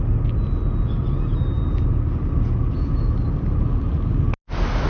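Steady low outdoor rumble with a hiss over it, broken near the end by a split-second drop to silence, after which the hiss is brighter.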